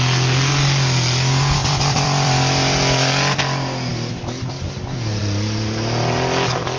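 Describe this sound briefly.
Chevrolet 4.3-litre V6 truck engine, fitted with a homemade turbo, running hard as the truck is driven.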